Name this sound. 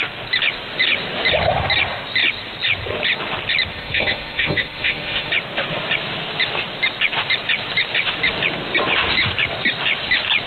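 night chorus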